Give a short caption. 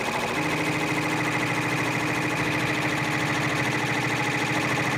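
Brother PR-1000e ten-needle embroidery machine running steadily with a rapid, even stitching rhythm as it sews the tack-down stitch around an appliqué.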